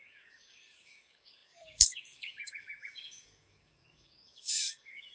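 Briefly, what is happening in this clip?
Birds chirping faintly in the background, with sharp clicks of small metal parts, the shocks, springs and washers of a model truck, handled on a wooden table.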